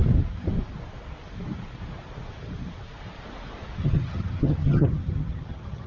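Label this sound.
wind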